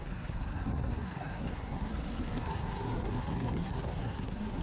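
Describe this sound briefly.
Outdoor location sound of a motor vehicle engine running, with a heavy, uneven low rumble like wind on the microphone and people talking in the background.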